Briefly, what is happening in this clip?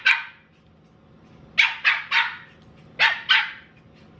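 Pomeranian puppy barking in short, high-pitched yaps, in quick clusters of two or three with short pauses between, as it begs for food held out of its reach.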